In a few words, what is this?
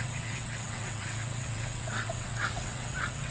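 animal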